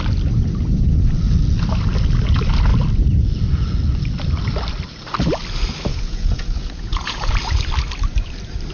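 Wind rumbling on the microphone, easing about halfway through, with small splashes of a hooked crappie thrashing at the surface as it is reeled in.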